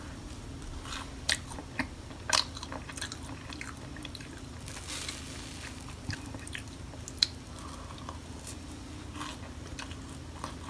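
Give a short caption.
Cloud bread, a baked whipped egg-white bread, being torn and squeezed apart by hand: faint, scattered crackles and soft crunches, with a few louder snaps here and there.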